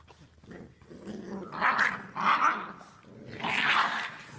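Puppies growling as they wrestle in play, in short bursts from about two seconds in, the longest near the end, which closes with a sharp knock.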